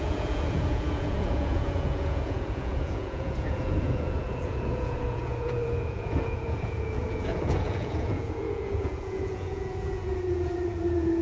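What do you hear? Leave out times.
Running sound of a Seibu 2000 series electric train, heard inside the car directly over the line breaker. A steady rumble of wheels on rail runs under several whining tones from the motors and gears, which fall steadily in pitch as the train slows.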